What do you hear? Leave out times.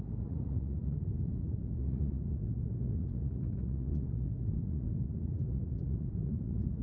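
Steady low drone inside the cabin of an Airbus A330-300 climbing after takeoff: the GE CF6-80E1 turbofans at climb power and rushing airflow, heard through the fuselage.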